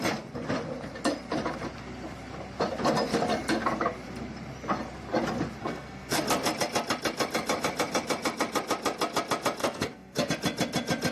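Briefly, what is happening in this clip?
FI-20 hydraulic rock breaker on an excavator hammering its chisel into rock.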